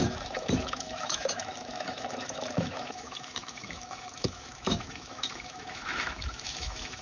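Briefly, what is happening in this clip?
A cleaver chopping stream snails on a wooden chopping block.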